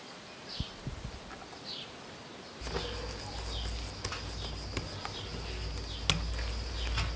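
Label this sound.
birds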